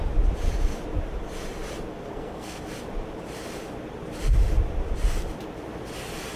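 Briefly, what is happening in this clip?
A hand brush scrubbing back and forth through short dreadlocked hair in quick repeated strokes, a dry rasping rub. A couple of low dull bumps come through.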